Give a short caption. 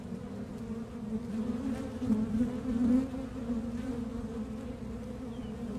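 Honeybees buzzing.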